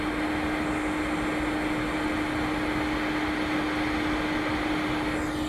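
Hot air rework station blowing onto a laptop motherboard to desolder a small chip: a steady rush of air with a constant low hum.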